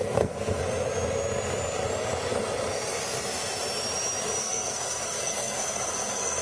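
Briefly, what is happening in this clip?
Homemade propane-fuelled jet engine built from a turbocharger, running loud and steady with a jet rush and a high turbine whine.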